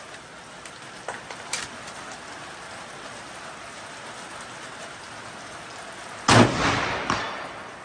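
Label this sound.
rifle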